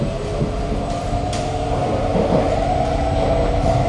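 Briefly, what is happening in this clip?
Kawasaki–CRRC Qingdao Sifang C151A MRT train accelerating, heard from inside the carriage.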